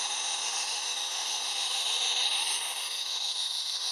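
Live-steam model locomotive running past with a train of wagons: a steady hiss that swells a little about two seconds in as it comes closest.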